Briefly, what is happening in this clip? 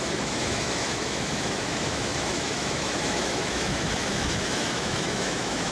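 Steady rush of water from a container ship's bow wave as the hull pushes through the river, with a faint low hum underneath.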